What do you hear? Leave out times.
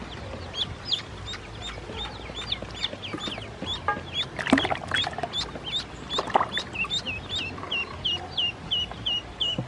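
A group of ducklings peeping continuously.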